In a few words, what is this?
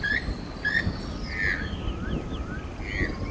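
toucan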